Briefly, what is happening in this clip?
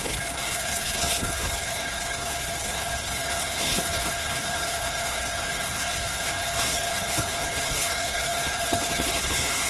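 Steady electric hum made of several held tones.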